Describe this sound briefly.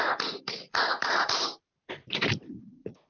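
Hand clapping from several people, heard through a video call.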